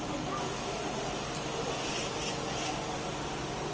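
Steady machine hum, with a few soft scraping strokes about two seconds in as a small knife is drawn along a straight-edge through a stack of thin samosa pastry sheets.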